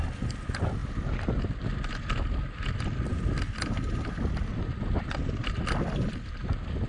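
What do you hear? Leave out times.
Wind buffeting the microphone of a camera riding on a mountain bike at race speed, with scattered clicks and knocks from the bike over rough trail.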